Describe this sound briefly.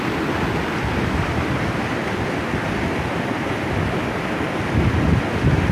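Mountain stream rushing and splashing over rocks, a steady full hiss of white water.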